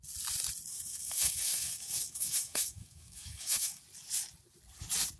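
Thin red plastic parcel bag being pulled and torn open by hand: irregular crinkling of plastic with a few sharper rips.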